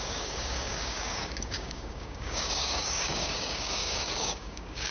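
Aerosol can of white lithium grease spraying onto an outboard's steering cable rod. It gives a hiss of about a second and a half, a brief puff, then a longer hiss of about two seconds.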